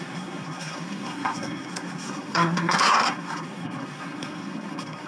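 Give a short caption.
Long strips of heavy-gauge metal flashing clattering and rattling against each other as they are handled and carried, in two short bursts.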